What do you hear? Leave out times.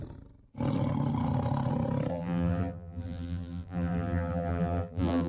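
Tiger roaring and growling in a long series of loud, rough calls with short pauses between them.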